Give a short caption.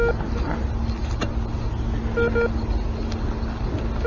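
Garrett Ace 250 metal detector sounding its target tone.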